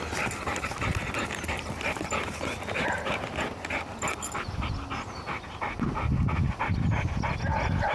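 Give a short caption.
A dog panting and snuffling with its nose pushed into a gopher hole.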